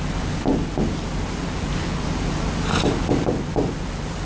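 Pen writing on a board in short quick strokes and taps, two about a second in and a quick cluster of four or five around three seconds in, over a steady low room hum.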